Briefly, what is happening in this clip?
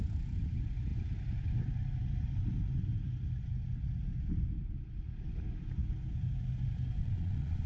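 Steady diesel engine drone inside a John Deere 8870 tractor cab.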